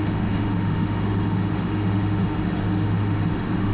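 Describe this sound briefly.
A steady low machine hum, with a few light metallic clicks and taps as a kitchen knife is handled and laid on a microscope stand.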